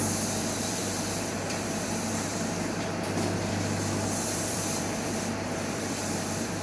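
Newmed Kronos S benchtop steam autoclave running a sterilising cycle: a steady low hum with a hiss over it that swells and fades every second or two.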